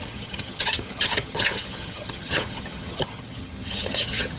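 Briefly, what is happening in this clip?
Oracle cards being shuffled by hand.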